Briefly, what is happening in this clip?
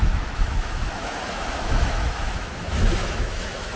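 Churning, foaming wake rushing behind a sailing catamaran's hulls, with gusts of wind buffeting the microphone.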